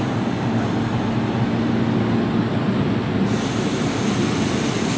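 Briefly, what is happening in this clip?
Air-cooled chiller running up.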